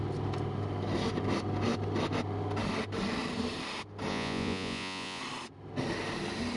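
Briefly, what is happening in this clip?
Wood lathe spinning an old, dry end-grain bowl blank while a bowl gouge cuts its inside: a steady scraping hiss over the lathe's hum.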